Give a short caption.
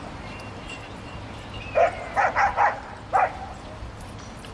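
Dog barking during play.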